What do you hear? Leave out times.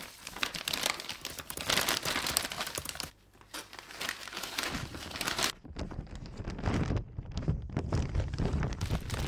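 Clear zip-lock plastic bag crinkling and rustling as it is handled and the rusty cast-iron sad iron is set inside.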